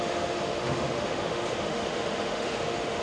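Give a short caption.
Acrylic sign-letter forming machine running with a steady, even hum, and a few short sharp knocks as the acrylic sheet and the machine are handled.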